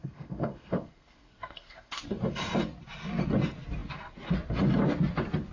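Irregular clicks, knocks and rustling of hands working the lock and latch-rod parts inside a 2012 Nissan Rogue door cavity, with a couple of sharp snaps of plastic or metal.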